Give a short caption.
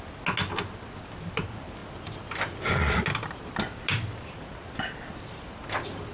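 Metal clicks and knocks of a T-handle chuck key working the jaws of a four-jaw lathe chuck as a shaft is dialed in true. The clicks come irregularly.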